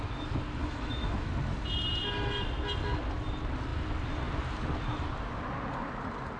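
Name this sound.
traffic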